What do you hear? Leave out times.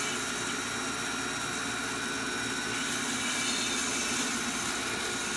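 Bandsaw running steadily, slicing thin pieces off a cross-section of oak.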